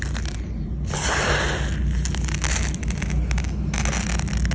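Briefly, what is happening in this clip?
Dry grains of parboiled Super Fine sella basmati rice falling from a hand onto a pile of rice, a patter of many small clicks and rustles.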